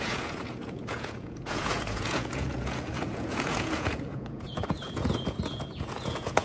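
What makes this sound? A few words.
paper rustling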